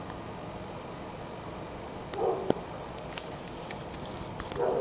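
Cricket chirping steadily, a high pulse about five times a second, over a low background hiss, with a single sharp click about two and a half seconds in.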